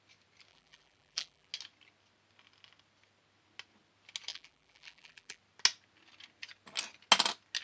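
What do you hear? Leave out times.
Wilko Blox plastic building bricks being handled and pressed together: irregular sharp clicks and clatters of small plastic pieces, some in quick clusters.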